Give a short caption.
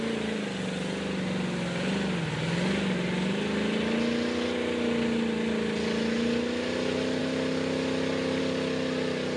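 Chevy square-body mud truck's V8 with open headers run hard at high revs as its tyres spin through deep mud.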